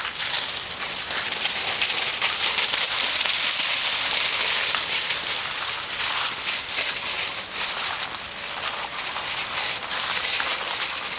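Dry fallen leaves crunching and rustling steadily under two dogs running and play-wrestling.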